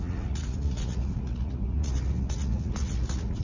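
A blade paring the thick skin of a corn on the little toe: quick, irregular light scraping strokes over a steady low hum.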